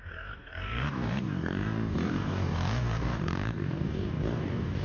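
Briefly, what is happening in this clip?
Racing ATVs passing one after another, three in all, each engine revving up and down with the throttle through a turn. The sound swells in as each quad nears and fades before the next one arrives.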